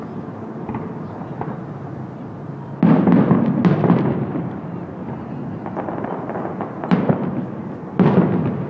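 Aerial fireworks shells bursting: a quick run of about five sharp bangs about two and a half seconds in, then one more bang a few seconds later and another near the end, each trailing off briefly.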